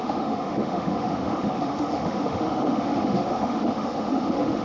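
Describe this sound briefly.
A four-wheel-drive van's engine running and river water churning around its wheels as it fords a shallow river, heard as a steady rushing noise with faint scattered ticks.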